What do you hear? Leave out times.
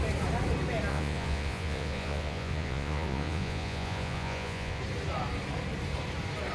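Indistinct background chatter of people over a steady low rumble.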